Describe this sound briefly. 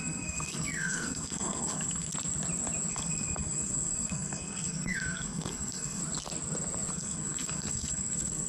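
Outdoor waterside ambience.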